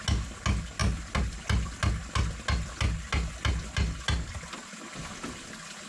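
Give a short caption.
A hand saw cutting wood in several bursts of rhythmic strokes.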